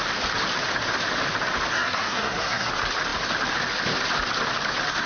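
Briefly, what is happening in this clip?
Hail falling hard on wooden decking, parasols and outdoor furniture: a dense, steady hiss of countless small impacts.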